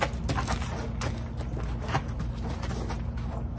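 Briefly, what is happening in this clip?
A horse's hooves stepping and scuffing on sandy dirt as it turns on a lead rope.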